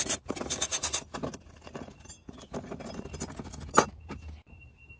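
Metal hand tool clicking and clinking against screws as the two screws holding an ATV's footwell bracket are backed out. There is a quick run of clicks in the first second, softer scattered clicks after, and a single sharp click about four seconds in.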